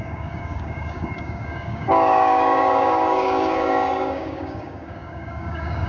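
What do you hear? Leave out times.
Freight train passing behind CN diesel locomotives. The lead locomotive's air horn sounds the grade-crossing signal, long, long, short, long, over the engines' rumble. After the last blast the cars roll by with a steady wheel rumble.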